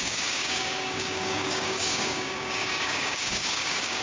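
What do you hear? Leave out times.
Automatic rebar mesh welding machine running.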